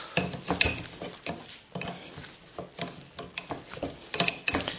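Wrench tightening a lock nut on a scooter's front shock absorber mounting: irregular metal clicks and clinks of the tool on the nut.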